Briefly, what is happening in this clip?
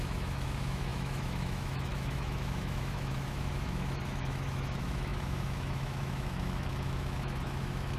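A large vehicle engine idling steadily close by, a continuous low hum with mechanical rumble.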